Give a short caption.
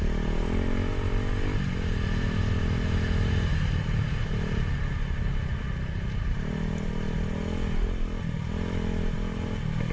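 Dirt bike engine running on a trail ride, its pitch rising and falling again and again as the throttle opens and closes.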